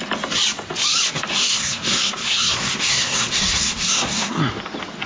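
Close rustling and rubbing against the microphone in a quick run of scrapes, about three a second, stopping shortly before the end.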